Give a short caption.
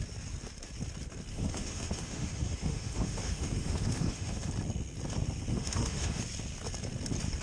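Mountain bike clattering and rattling over rough, rocky trail at speed, tyres rumbling on the ground, with frequent knocks from bumps and roots and wind buffeting the microphone.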